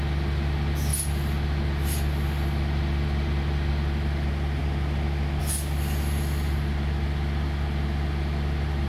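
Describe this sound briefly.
Semi-truck diesel engine idling with a steady low hum, heard from inside the cab.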